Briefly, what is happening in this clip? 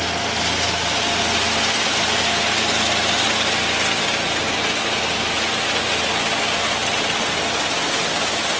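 Peanut shelling machine running steadily with peanuts in the shell being fed through it: a steady motor and fan hum under a dense, even rushing rattle.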